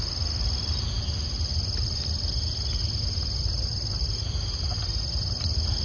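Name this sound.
insects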